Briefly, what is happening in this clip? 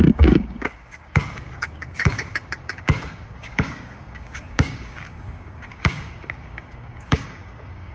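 A basketball bouncing on an outdoor hard court as a series of sharp separate bounces, with a few heavier, louder thuds.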